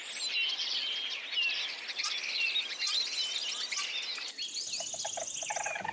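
Bali myna (Bali starling) chirping and whistling, with many short, busy calls. About four and a half seconds in, this gives way to a rapid high trill with a quicker, lower chatter beneath.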